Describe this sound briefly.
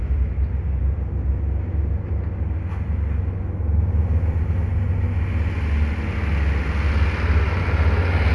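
Diesel engine of a loaded Hino 500 dump truck running as the truck drives up close, a steady low engine drone that grows louder as it approaches.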